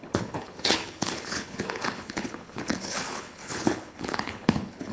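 A cardboard courier box being opened by hand: packing tape and plastic wrapping crinkling and ripping in irregular crackles.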